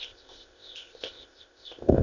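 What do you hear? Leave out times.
Chickens clucking in short, scattered high calls over a faint low hum.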